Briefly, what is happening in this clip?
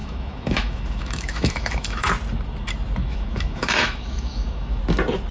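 Scattered clicks, taps and light rattles of small parts being handled and fitted into a plastic handpiece housing.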